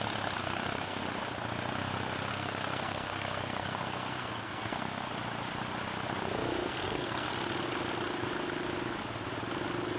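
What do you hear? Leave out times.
Quad bike (ATV) engines running as the machines ride through water.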